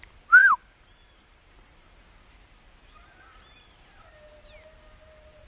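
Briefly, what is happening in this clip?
Wild bird calls.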